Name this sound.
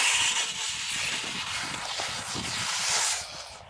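snow shovel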